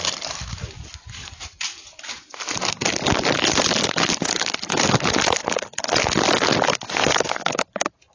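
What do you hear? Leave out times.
Loud crinkling, rustling and rubbing right at the microphone, like plastic being handled, as the phone is picked up and moved.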